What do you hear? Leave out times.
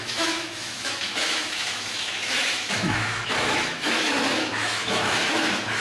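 Holi pichkari (plunger water gun) shooting a jet of water that hisses and splashes against bathroom wall tiles.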